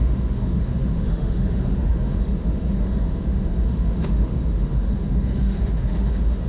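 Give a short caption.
Airbus A320 jet engines and airframe rumbling steadily, heard from inside the passenger cabin while the airliner rolls slowly on the ground.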